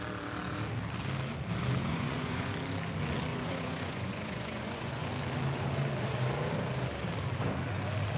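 Several pickup truck engines revving and running hard in a demolition derby heat, their pitch rising and falling over a dense wash of noise.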